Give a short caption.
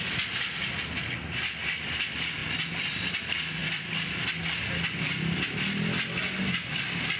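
Gourd rattle (maraca) shaken fast and continuously, a dense run of dry clicks, over a low steady hum.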